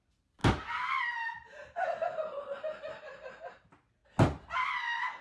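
A sledgehammer strikes a wooden kitchen wall cabinet twice, once under a second in and again about four and a half seconds in, each sharp bang followed by a woman shrieking and laughing.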